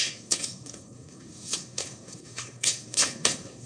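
A deck of oracle cards being shuffled by hand, with cards slid and dropped onto the pack in a string of irregular soft slaps and clicks.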